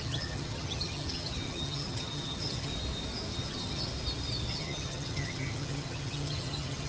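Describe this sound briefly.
Nature ambience track: many small birds chirping and twittering over a low, steady rumble.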